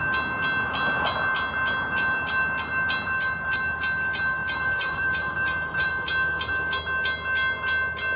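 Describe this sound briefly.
Railroad crossing bell ringing steadily in a rapid, even run of dings, over a low rumble.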